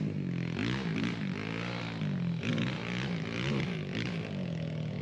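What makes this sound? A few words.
pit bike engine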